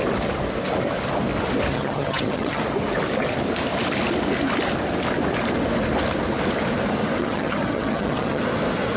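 Shallow stream water rushing and splashing, with many small irregular splashes over the steady pour of a small cascade, as someone wades through the water.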